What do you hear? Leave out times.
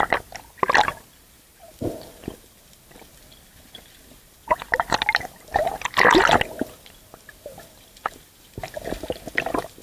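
Seawater splashing and gurgling around a camera at and just under the sea surface, in short irregular spells with quiet gaps between them.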